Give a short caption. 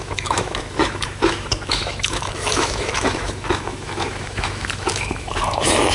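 Several people chewing and eating at a table, with frequent small clicks of chopsticks and spoons against ceramic bowls.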